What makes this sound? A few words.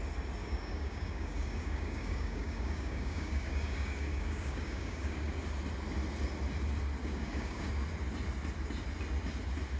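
freight train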